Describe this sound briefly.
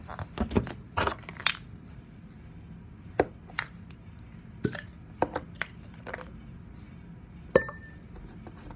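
Water poured from a plastic bottle into a tall glass, among many sharp clicks and knocks as the bottle, the glass and a plastic tube of effervescent vitamin tablets are handled on a wooden table.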